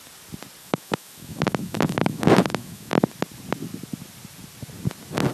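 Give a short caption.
Clicks and knocks of a plastic action figure being handled and set onto its plastic rock base.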